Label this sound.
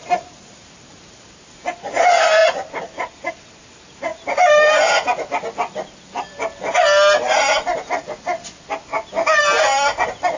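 chicken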